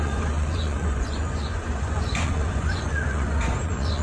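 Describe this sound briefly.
Small high-wing single-engine airplane's piston engine running at taxi idle, a steady low drone, with short high chirps throughout.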